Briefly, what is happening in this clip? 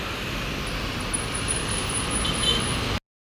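Road traffic: cars and motorbikes passing on a multi-lane city road, a steady rush of engines and tyres.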